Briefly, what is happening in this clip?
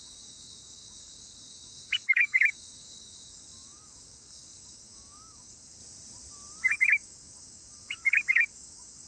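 Bulbul chirps at the nest.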